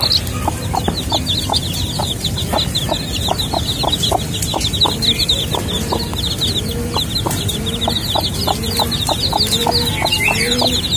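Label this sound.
chickens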